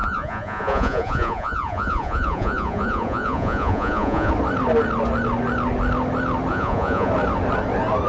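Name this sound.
siren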